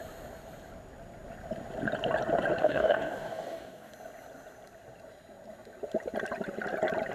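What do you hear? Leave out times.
Scuba diver's regulator breathing heard underwater.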